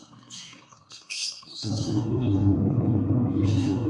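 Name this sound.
washing machine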